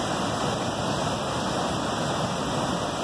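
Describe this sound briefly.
Waterfall pouring over rock ledges into a whitewater stream: a steady rush of falling water.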